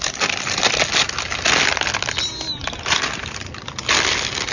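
Clear plastic bag of doll-house accessories crinkling in repeated bursts as it is handled and worked open by hand.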